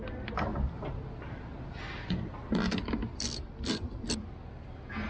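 Metal clicks and clinks of a socket ratchet and bolts as the crankcase-cover bolts are started into an outboard engine block, with a cluster of sharp clicks in the second half.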